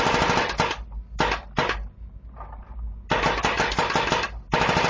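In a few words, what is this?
paintball marker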